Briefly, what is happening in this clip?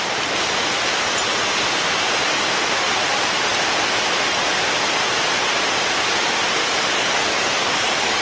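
Steady rush of flowing water from a creek below.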